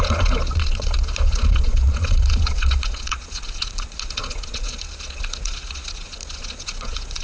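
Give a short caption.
Water heard from a submerged camera: a constant crackle of tiny clicks, broken by several loud, low rushes of churning water and bubbles.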